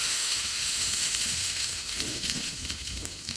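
A hot coconut-oil tempering of mustard seeds, fenugreek, dried red chillies and curry leaves sizzling as it hits kalan, a yogurt curry, in a clay pot. The sizzle is loudest at first and slowly dies away.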